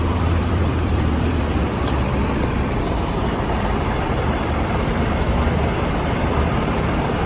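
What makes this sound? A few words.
vehicle engine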